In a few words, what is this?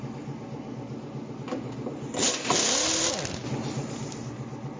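impact wrench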